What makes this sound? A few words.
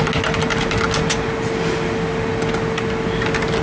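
clicking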